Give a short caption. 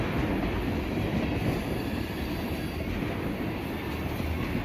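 Freight tank cars rolling past close by: a steady rumble of steel wheels on the rail.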